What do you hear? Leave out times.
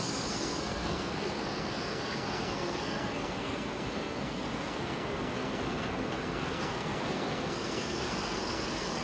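Steady rushing of surf and wind, with the high whine of a HUINA remote-control toy excavator's electric motors starting and stopping in several stretches as it works the boom and bucket.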